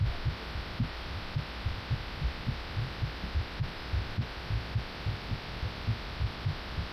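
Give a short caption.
A woman's fast heartbeat picked up by a microphone: a quick, continuous run of low thumps over a steady hiss. It is racing while she is sick and feeling off after taking cough medicine.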